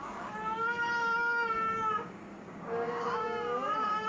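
An infant crying in two long, steady, high-pitched wails, the second starting about three seconds in.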